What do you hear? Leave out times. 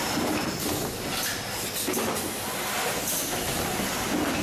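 Automatic carton erector running at about 15 cartons a minute: a steady mechanical clatter of its arms and cardboard.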